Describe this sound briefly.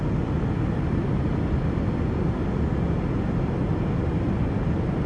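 Steady cabin noise of a Boeing 787-9 Dreamliner in flight, heard from a window seat: an even, low-pitched rumble of engines and airflow at a constant level.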